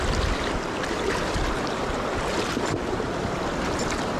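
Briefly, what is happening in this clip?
River water rushing steadily through a fast riffle, with uneven low gusts of wind on the microphone.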